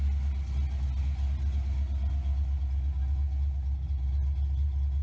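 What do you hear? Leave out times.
Ford 5.0-litre (302) small-block V8 of a 1988 Mustang GT idling steadily and smoothly, running on its freshly installed wiring harness.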